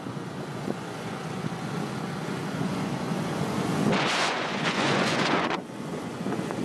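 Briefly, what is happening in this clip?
Wind rushing over a microphone while riding along a road beside a motor scooter, with steady engine and tyre noise underneath.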